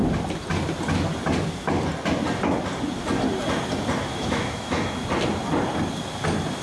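Wood-frame construction work: irregular knocks and clatter of timber and tools over steady background noise.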